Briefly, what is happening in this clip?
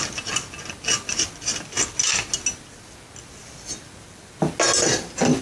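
Scattered small metallic clicks and clinks of a hand tool working on a small engine's casing as the screws holding a guard are taken out.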